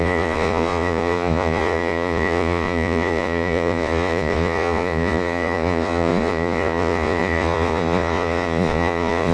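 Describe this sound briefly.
Train running on rails.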